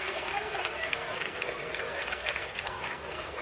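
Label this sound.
shouting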